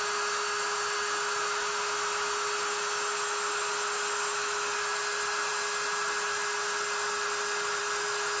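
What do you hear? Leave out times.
GP10050 CNC milling machine's spindle running with a steady high whine as a small end mill cuts 1.5 mm brass sheet, with a constant hiss over it.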